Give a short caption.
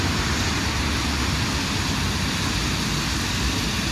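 Steady rumble and hiss of vehicles in motion.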